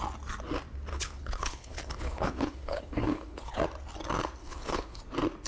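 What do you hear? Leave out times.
Close-miked crunching of green ice cubes bitten off a frozen block and chewed: a fast, continuous run of sharp crackles and crunches.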